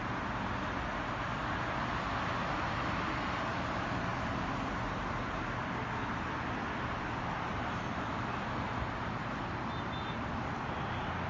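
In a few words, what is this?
road traffic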